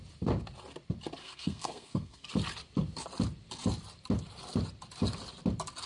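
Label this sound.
rubber mallet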